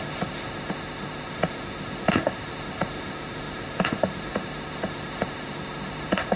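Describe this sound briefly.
Sharp, irregular clicks of a computer mouse.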